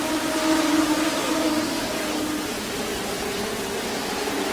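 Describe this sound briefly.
A pack of Legends race cars running, heard as a faint, steady engine drone under hiss.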